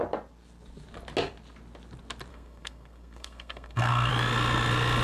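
A few light clicks and knocks, then about four seconds in an electric hand mixer switches on and runs steadily with a motor hum and whine, its beaters working cold mascarpone in a glass bowl.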